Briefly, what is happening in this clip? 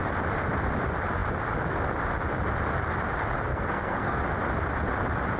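Wind and road noise from a 2015 Yamaha FZ-07 motorcycle riding at highway speed, picked up by a helmet-mounted camera.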